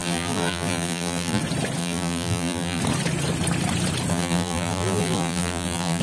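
Sharp knocks of a sepak takraw ball being kicked during a rally, about six spread irregularly over several seconds, over a steady hiss.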